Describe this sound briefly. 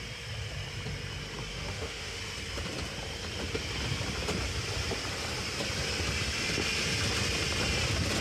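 Car driving along a dirt road, engine and tyre noise heard from inside the cabin, growing louder through the stretch.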